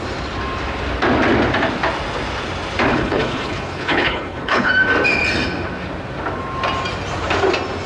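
Hydraulic demolition shear on an excavator biting into a concrete bridge deck: irregular crunches and clanks of breaking concrete and steel every second or two, with a short high metallic screech about four and a half seconds in, over the steady hum of the excavator's engine.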